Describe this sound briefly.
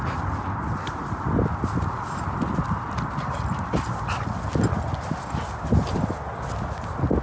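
Footsteps of a person and a dog walking along.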